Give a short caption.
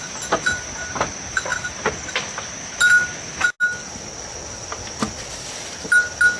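Small bell on a goat's collar clinking now and then as goats pull at and eat leafy branches, with rustling and snapping of leaves and twigs.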